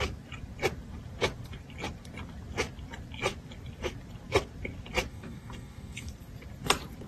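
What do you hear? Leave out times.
Close-up chewing and biting of stir-fried onions and rice in oyster sauce.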